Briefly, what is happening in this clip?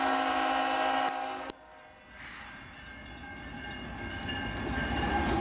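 Freight train's lead GE diesel locomotive sounding its air horn for a grade crossing.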